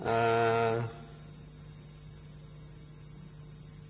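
A man's short, flat, held "eeh" hesitation sound through the chamber's microphone system, lasting under a second, followed by a steady electrical hum.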